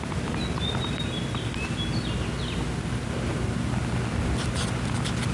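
Small scratches and clicks of fine garden netting being picked and pulled free from a trapped bird's feathers, over a steady low rumble. A few short, high bird chirps come between about a half and two seconds in.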